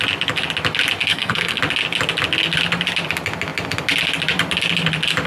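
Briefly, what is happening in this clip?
Fast continuous typing on a plateless W1-AT mechanical keyboard with lubed Gateron Cream Soda switches and GMK keycaps. It is a dense stream of keystrokes broken by a few brief pauses.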